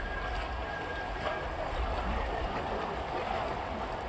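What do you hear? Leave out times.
A car wading through deep floodwater: a steady rush of water surging and splashing along the car's side and wheels over a low engine and traffic rumble. Thin high tones come and go several times.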